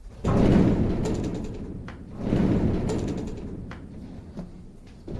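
A roped bull struggling against a wooden corral post: three loud, rough bursts of sound about two and a half seconds apart, each starting suddenly and fading over a second or so.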